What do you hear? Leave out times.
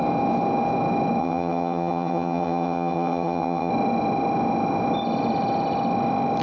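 A 500 series Shinkansen rolling slowly into a station platform, under a steady high-pitched hum that holds one pitch throughout.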